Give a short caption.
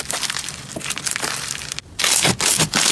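Hands squeezing, pressing and working slime, giving dense clusters of crackles, pops and squelches.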